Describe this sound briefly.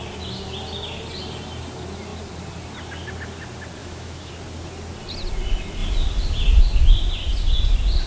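Small songbirds chirping and twittering on and off over steady outdoor ambience.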